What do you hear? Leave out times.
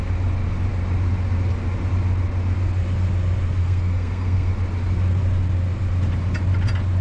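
Tractor engine running steadily under load, a constant low drone heard from inside the cab.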